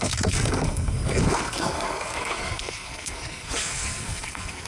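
Knocks and rattles in a small fibreglass boat, then a quieter stretch with a few scattered sharp ticks and light water sounds.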